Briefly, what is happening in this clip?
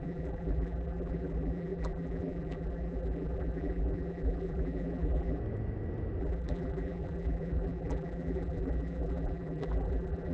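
Steady road and engine noise heard inside a car cruising at highway speed.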